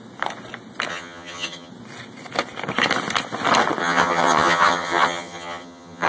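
Clear plastic bag crinkling as it is handled: a run of irregular sharp crackles, thickest in the middle.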